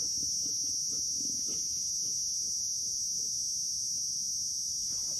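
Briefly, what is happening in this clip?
Steady high-pitched drone of a chorus of insects, with low rumbling and a few soft knocks underneath.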